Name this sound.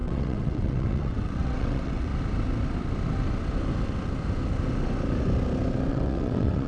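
motorcycle engine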